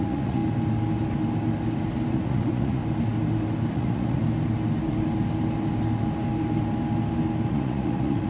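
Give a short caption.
Cabin noise of a Boeing 777-300ER climbing after takeoff, heard inside by the window over the wing: its GE90 turbofan engines give a steady low rumble with a steady mid-pitched whine running through it.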